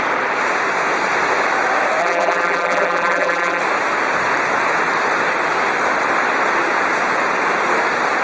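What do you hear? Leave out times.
Audience applauding steadily, a dense, even clapping that holds at one level.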